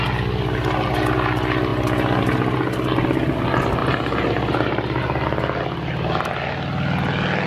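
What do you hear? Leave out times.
Stearman biplane's engine and propeller droning steadily as it flies past.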